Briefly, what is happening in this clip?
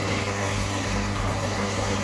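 Aquarium pump running with a low, steady hum and an even hiss of moving water.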